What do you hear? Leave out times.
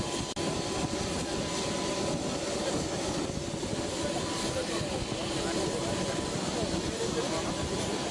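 Aircraft turbine engine running on the apron: a steady dense noise with a thin, high, steady whine running through it.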